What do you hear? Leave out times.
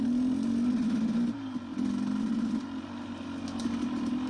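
KTM dirt bike engine running under way, its note rising and falling as the throttle is opened and eased.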